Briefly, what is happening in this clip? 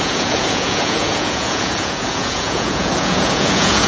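WashTec roll-over car wash in operation.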